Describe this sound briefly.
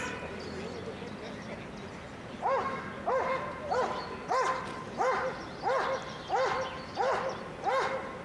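A police working dog barking.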